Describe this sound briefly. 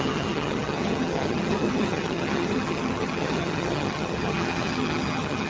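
New York City subway train running, heard from inside the car: a steady, loud rumble and rattle of wheels on the track, with a faint high whine over it.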